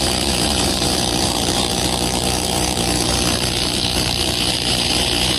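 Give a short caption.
Pneumatic needle scaler running steadily against a rusty 14-bolt differential, chipping off loose rust scale.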